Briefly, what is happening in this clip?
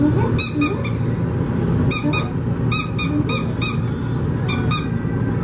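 Squeaky dog toy squeezed over and over, in quick runs of several sharp, high-pitched squeaks with short pauses between the runs.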